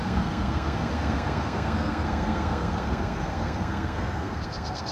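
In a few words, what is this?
tram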